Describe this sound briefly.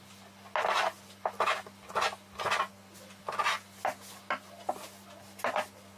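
Rim of a tea glass pressed down through a rolled, walnut-filled baklava dough log onto a wooden board, cutting out crescents.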